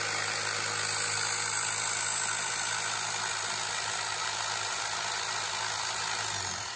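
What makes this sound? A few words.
jigsaw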